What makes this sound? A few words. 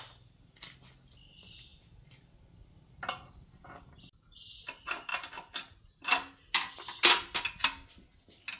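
metal tools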